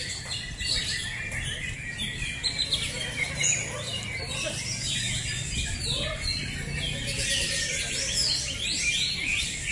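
A chorus of many caged greater green leafbirds (cucak hijau) singing at once: dense, overlapping chirps, whistles and rapid warbled phrases that never let up.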